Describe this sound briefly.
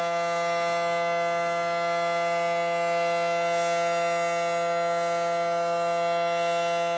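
Federal Signal SD-10A outdoor warning siren sounding loudly during a test, holding a steady, unchanging pitch.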